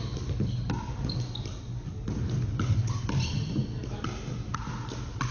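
Pickleball rally: paddles striking the hard plastic ball in a string of sharp pops at irregular spacing, echoing in a large gym, with short high squeaks from shoes on the hardwood court.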